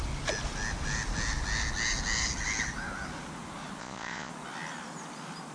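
A bird calling in a quick series of harsh, caw-like notes, about three or four a second, with a few fainter calls a moment later. A low rumble underneath fades out about halfway through.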